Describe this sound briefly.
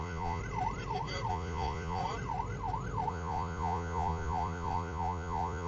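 Police car siren sounding a fast, rapidly repeating rise-and-fall yelp over the steady noise of the car's engine and tyres at speed.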